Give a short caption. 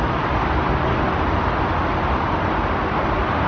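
Steady hiss and rumble of distant city traffic, with no separate sounds standing out.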